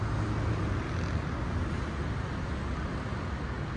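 Steady city traffic noise: a continuous low rumble of passing road vehicles.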